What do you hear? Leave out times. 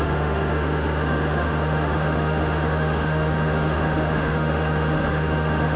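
Suzuki DL650's V-twin engine running at a steady cruising speed, heard from the moving motorcycle, with a constant rush of wind and road noise.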